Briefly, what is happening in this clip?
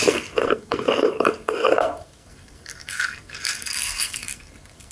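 Thin plastic packaging crinkling and tearing as clay packets are opened and handled, with crackly squishing of soft foam clay, in several crackly bursts with quiet gaps and a few single sharp ticks between.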